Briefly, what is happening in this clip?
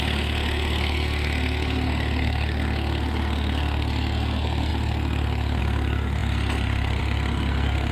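Massey Ferguson 240 tractor's three-cylinder Perkins diesel running at a steady speed while towing a leveller across tilled soil.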